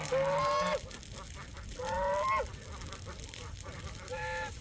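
A farm bird calling three times, each call about half a second long and rising slightly in pitch, about two seconds apart.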